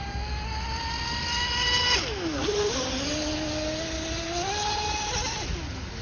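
RC speedboat's 3674 2200 kV brushless motor and propeller whining at high speed, the pitch climbing, then dropping sharply about one and a half seconds in before climbing again and falling off near the end. A low rumble runs underneath.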